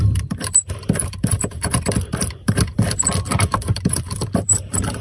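Irregular small clicks and crackles of a ribbed metal laminating roller being worked over epoxy-wet fiberglass cloth and mat, pressing the laminate down, with a faint steady low hum underneath.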